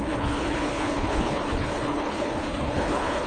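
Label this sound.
vehicle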